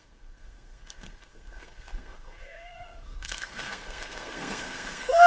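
A man plunging into a small mountain pool: water splashes and sloshes for a couple of seconds, then he lets out one loud short yell that rises and falls in pitch as he stands up in the water.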